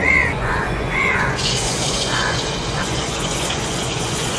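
A batter-coated suzhiyam ball in hot deep-frying oil, the oil starting to sizzle suddenly about one and a half seconds in and sizzling steadily after that. Before that, a bird calls twice in the background.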